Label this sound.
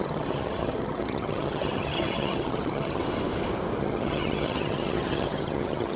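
fishing reel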